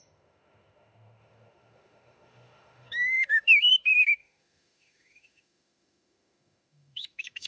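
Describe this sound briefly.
Orange-headed thrush singing.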